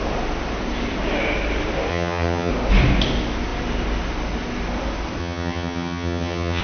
berlin, walterhöferstraße: zentralklinik emil von behring - the city, the country & me: emil von behring hospital, main entrance
automatic doorway at the main entrance, visitors
the city, the country & me: september 6, 2012
Gimpelsteig, Berlin, Germany